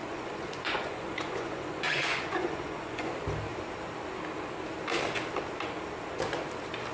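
Several clicks and knocks as a test lead's banana plug is handled and pushed into the black output terminal of a Riden RD6018 bench power supply. The sharpest click comes about five seconds in.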